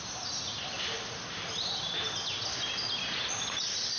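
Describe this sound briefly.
Small woodland birds chirping and trilling, faint and overlapping, in high rapid notes.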